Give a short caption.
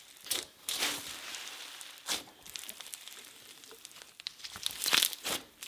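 Thick butter slime packed with loose glitter being kneaded and squeezed by hand.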